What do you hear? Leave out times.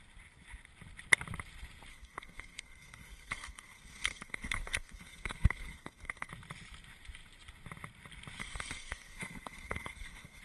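Cube LTD Pro mountain bike ridden fast over boardwalk planks and dirt trail: tyres rumbling and the bike rattling and clattering over bumps, with a few sharp, louder knocks, and wind buffeting the microphone.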